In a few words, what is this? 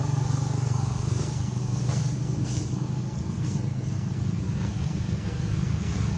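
engine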